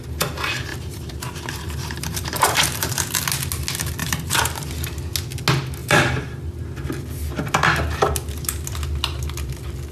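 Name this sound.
tablet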